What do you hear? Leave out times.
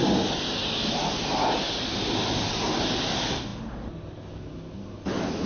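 High-pressure washer lance at a car wash spraying water onto a car, a loud steady hiss over a low rumble.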